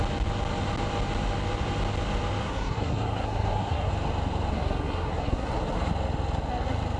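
Motorcycle cruising at speed: steady engine and road noise under heavy, continuous wind rush on the rider's microphone.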